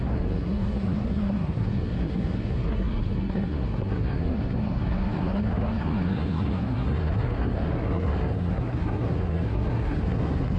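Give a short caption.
Kawasaki Z900RS Cafe's 948 cc inline-four engine running steadily at road speed, its note rising and dipping a little, with heavy wind noise on the microphone.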